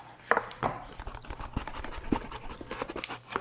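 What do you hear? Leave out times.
Rigid cardboard phone box being opened by hand.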